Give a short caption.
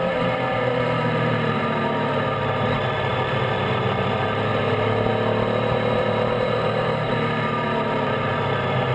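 Triumph Tiger 800's three-cylinder engine under way, its pitch rising and falling with the throttle.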